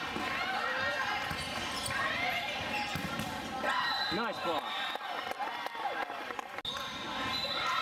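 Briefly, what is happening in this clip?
Indoor volleyball match: the ball being hit and players moving on the hard court, with voices from players and spectators, all echoing in a large hall.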